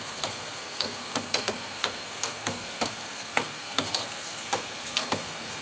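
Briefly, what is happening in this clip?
Heavy rain, hissing steadily.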